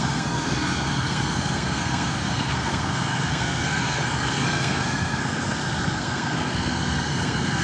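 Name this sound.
boat engine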